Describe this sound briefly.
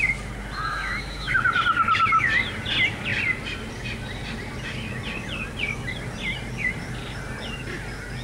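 Wild birds chirping and whistling: many short slurred calls throughout.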